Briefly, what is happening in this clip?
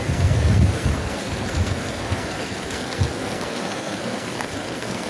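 Steady, even outdoor hiss.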